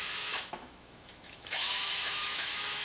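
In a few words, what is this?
cordless screwdriver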